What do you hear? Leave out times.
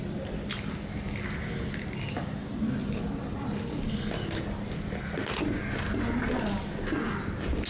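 Close-miked eating sounds: chewing and mouth smacks while polao rice with fish and chicken curry is eaten by hand, fingers working the rice on a steel plate.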